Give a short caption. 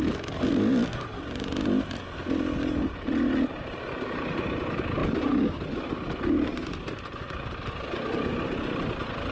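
Dirt bike engine running under changing throttle, rising and falling in repeated short revs over a steady rushing noise.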